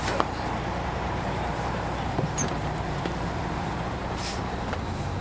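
Detroit Diesel Series 60 diesel engine of a 2002 MCI D4000 coach running steadily, heard from inside at the rear of the bus near the engine, with a low hum and a few light clicks and rattles.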